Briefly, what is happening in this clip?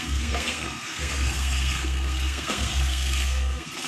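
Cubed pork and ginger sizzling in a dry nonstick pan as they are stirred with a wooden spatula. No oil has been added, so the pork is starting to fry in its own fat. A low, uneven rumbling runs under the hiss.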